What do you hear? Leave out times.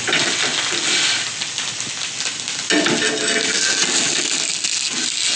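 Ragi neer dosa sizzling on a hot nonstick tawa.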